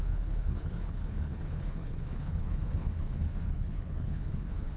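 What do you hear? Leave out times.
Steady low rumble of road and engine noise heard inside a moving car's cabin, with tyres running on a wet, slushy motorway.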